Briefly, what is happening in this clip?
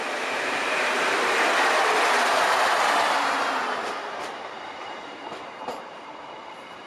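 Diesel multiple-unit passenger train pulling out and accelerating past.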